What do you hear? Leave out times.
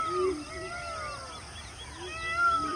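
Wild birds calling.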